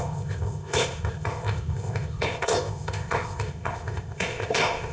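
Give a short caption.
Screwdriver working the screws of a metal wiring-box cover on an electric compressor motor, giving irregular sharp clicks and ticks of metal on metal.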